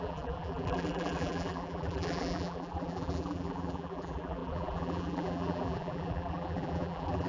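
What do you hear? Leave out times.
Several small go-kart engines idling together on the grid, a loud, steady, rattling drone whose pitch drifts up and down a little as engines are blipped.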